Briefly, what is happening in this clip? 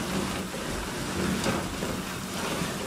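Tin-clad pallet-wood chicken tractor dragged by rope across grass: a steady rustling scrape.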